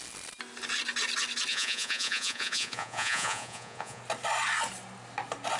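Hand plane shaving the edges of a cedar box half, squaring them so the lid and base close tight: a run of quick strokes, then several slower, longer ones.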